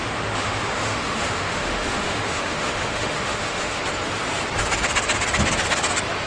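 Oil paintbrush scrubbing paint onto a canvas, played at double speed: a quick run of scratchy strokes about four and a half seconds in, over a steady background hiss.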